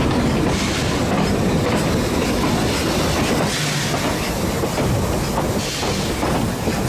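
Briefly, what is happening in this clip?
Narrow-gauge heritage railway carriages rolling slowly past on 2 ft 6 in track, wheels clacking over the rail joints with a steady rumble.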